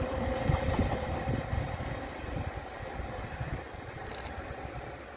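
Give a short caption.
Regional electric train running away down the line: the rumble of its wheels on the rails fading steadily as it recedes.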